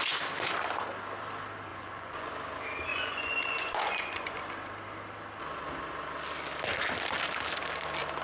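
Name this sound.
car tyre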